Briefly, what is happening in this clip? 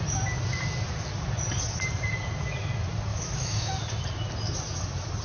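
Forest ambience: scattered short, high-pitched chirps and calls over a steady low rumble.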